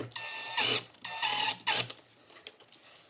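Makita cordless driver whirring in short bursts as it drives screws into a thermostat mounting bracket: a lighter run at the start, then two loud runs in the first two seconds, then it stops.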